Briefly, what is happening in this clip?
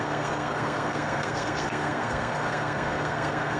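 Light clicks and metal clinks from a switch on a metal plaster ring and its wires being handled.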